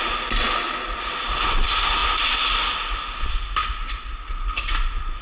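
Airsoft play with one sharp pop about half a second in, a burst of rustling around two seconds in, and fainter clicks later on.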